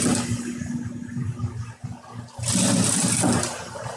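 Industrial straight-stitch sewing machine running a short burst of stitches, about a second long, a little before the end, sewing a holding stitch along a zipper tape.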